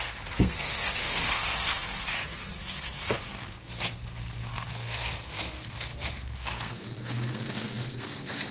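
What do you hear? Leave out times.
Disposable plastic food gloves crinkling and rustling as hands knead and shape soft mashed sweet-potato dough, with many small crackles and clicks.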